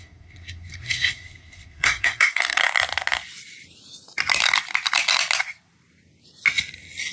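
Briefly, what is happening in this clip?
Toy plastic play food being pulled apart and cut with a toy knife: hook-and-loop (velcro) joints tearing open in short rips, with clicks and taps of hard plastic pieces and the knife on a plastic cutting board.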